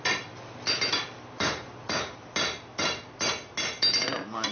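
Hand hammer striking red-hot steel on an anvil, about two blows a second, each with a short metallic ring, as the bar is bent into a hook over the anvil's horn and face.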